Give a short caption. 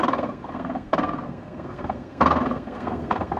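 Toyota 4Runner crawling over a sandstone ledge.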